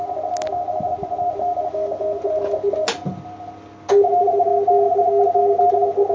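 Morse code (CW) signals from a ham radio receiver: two stations beep at different pitches at once, a higher and a lower pattern of rapid on-off tones overlapping over a faint hum. A few sharp clicks break in, and after the last one, about four seconds in, the signals are louder.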